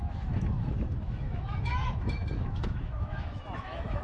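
Voices of players and spectators calling out at an outdoor youth baseball game, over a heavy low rumble, with a couple of sharp clicks in the middle.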